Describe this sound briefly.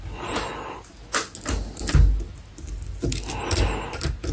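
Jiggler key being worked in the wafer cylinder of an ERA window snap lock while a tension wrench holds light tension.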